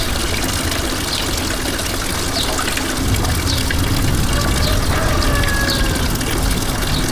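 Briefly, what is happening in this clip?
Water running from a wall tap into a large plastic water bottle.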